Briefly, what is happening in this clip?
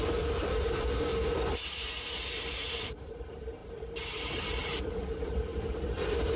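Narrow-gauge steam locomotive heard from inside its cab while running: a steady hiss of steam over the low rumble of the running gear on the rails.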